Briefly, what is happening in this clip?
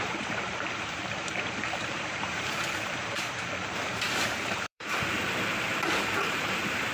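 Machete chopping bamboo.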